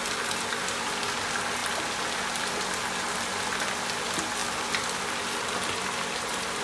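Chicken pieces frying in a nonstick pan with a steady, even sizzle, with a few faint ticks.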